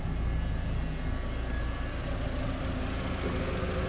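A 2005 VW New Beetle's 1.8-litre turbo four-cylinder engine idling steadily with the A/C switched on full, while the cooling fans stay off and the A/C compressor clutch is not engaged: the owner suspects a faulty cooling fan control module. A steady higher tone joins about three and a half seconds in.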